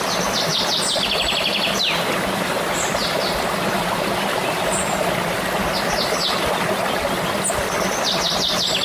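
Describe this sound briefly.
Shallow stream flowing over small rocky cascades, a steady rush of water.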